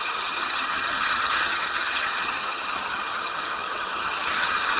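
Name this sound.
water slide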